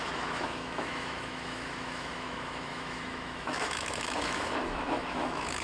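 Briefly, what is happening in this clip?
Ram 3500 pickup with a Fisher snow plow working a snowy street.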